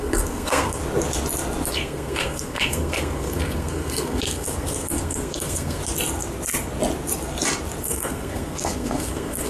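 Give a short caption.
Bread dough enriched with cream being kneaded by hand in thin plastic gloves on a wooden board, with softened unsalted butter being worked into it.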